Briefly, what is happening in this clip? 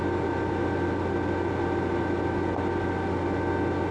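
Low, steady electrical hum made of several constant tones, with a few faint clicks scattered through it.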